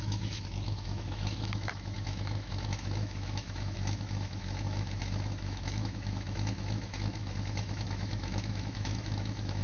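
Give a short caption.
Ford 351 Windsor V8 in a 1962 Ford Fairlane 500 idling steadily through its dual exhaust.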